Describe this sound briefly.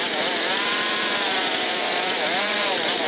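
Stihl two-stroke chainsaw running and cutting into a wooden log, its engine pitch rising and falling over and over as the throttle is worked.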